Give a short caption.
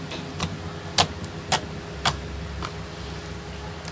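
Yellow tofu-texture slime being pressed and stretched by hand, giving sharp clicks and pops at irregular intervals, about nine in all, as small air bubbles in it are squeezed.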